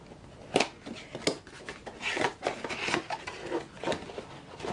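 Cardboard and clear plastic camera packaging being handled and opened: a white inner cardboard box sliding out of its printed sleeve, with several sharp clicks and taps and a scraping rustle in the middle.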